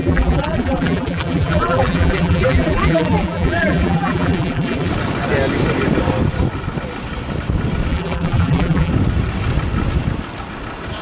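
Wind buffeting the microphone in a loud, steady low rumble that eases a little near the end, with faint distant shouts from the soccer players and sideline.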